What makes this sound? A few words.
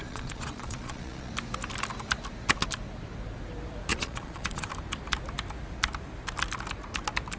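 keyboard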